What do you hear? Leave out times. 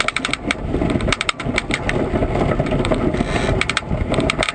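Iceboat running across lake ice: a steady rumble with fast rattling from the runners and frame, mixed with wind buffeting the boat-mounted microphone.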